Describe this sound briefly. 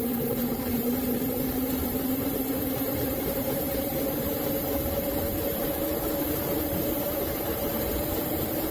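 Electric hub motor of a custom 1800 W, 52 V mini scrambler whining under way, over a steady rush of wind and road noise.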